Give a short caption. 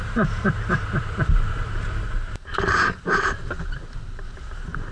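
A side-by-side's engine runs steadily while driving.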